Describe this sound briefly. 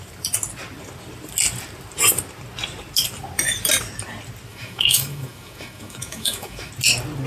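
Close-up mouth sounds of chewing soft idli with sambar and coconut chutney: quiet wet chewing broken by a dozen or so sharp, irregular smacks and clicks.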